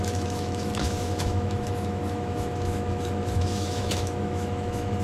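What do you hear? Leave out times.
Graphite pencil scratching on paper in short, irregular strokes as it traces curved lines over graphite transfer paper, pressing the design through to the sheet beneath. A steady low hum runs underneath.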